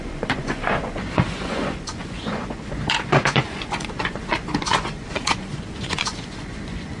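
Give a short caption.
Irregular sharp clicks and clacks of small plastic stationery being handled and set down on a desk: clear acrylic organizer boxes and their contents being moved.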